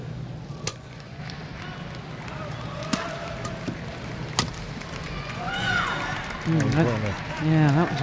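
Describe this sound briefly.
Badminton rally in an indoor arena: a few sharp cracks of rackets striking the shuttlecock over a steady murmur of crowd voices.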